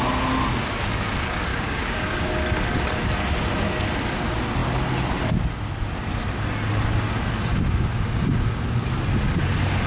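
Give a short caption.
A car engine idling with a steady low rumble.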